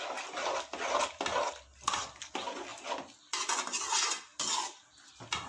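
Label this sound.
ladle and pot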